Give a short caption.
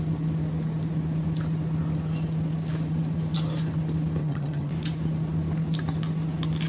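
Close-mic eating sounds of a seafood boil: wet squishing, biting and chewing with scattered small clicks and smacks.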